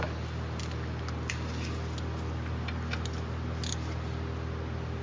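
Scattered light clicks and taps of a hand wrench tightening the fill plug on a 1994 Honda 300 Fourtrax's rear differential, with a short run of quick clicks about three and a half seconds in, over a steady low hum.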